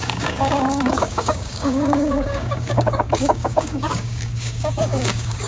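Backyard hens clucking as they feed on scattered mealworms, with a few drawn-out low clucks about one and two seconds in. Short taps and rustles from pecking in dry leaves sound among the clucks.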